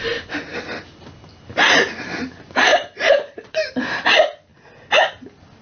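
A young woman gagging and retching in short, irregular spasms with gasps between them, about ten in all, the strongest in the middle of the stretch.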